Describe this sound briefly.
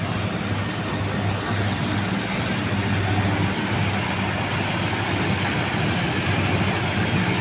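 John Deere tractor's diesel engine running hard under heavy load, hauling a sugarcane-laden trailer through deep mud.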